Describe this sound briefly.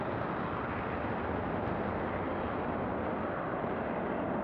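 F-15E Strike Eagle's twin jet engines in full afterburner during the takeoff roll: a loud, steady, dense rush of noise as the jet accelerates down the runway and lifts off.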